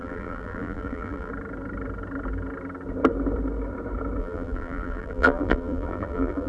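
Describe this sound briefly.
Bicycle riding: a steady, muffled rumble of tyres and wind, with occasional sharp knocks from bumps.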